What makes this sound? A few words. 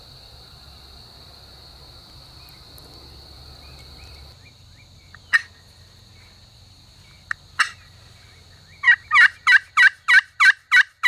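turkey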